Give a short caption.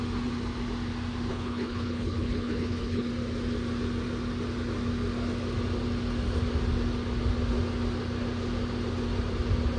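A big electric room fan running: a steady whir of moving air with one constant low hum tone.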